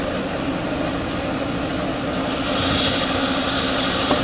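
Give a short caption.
Small tabletop coral band saw running with a steady motor hum, its blade cutting through Duncan coral skeleton in repeated passes.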